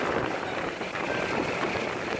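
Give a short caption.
Steady rush of wind over the microphone mixed with road noise from a golf cart driving along a paved road at speed.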